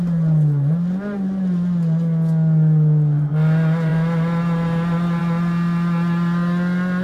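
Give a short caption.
Race car engine running hard, heard on board, its pitch climbing slowly as it pulls through the gears.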